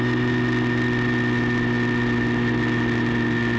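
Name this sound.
model plane motor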